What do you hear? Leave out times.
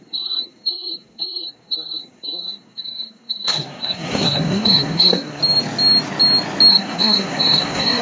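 Cold start of a 1991 International 4800 truck. After a few clicks and knocks.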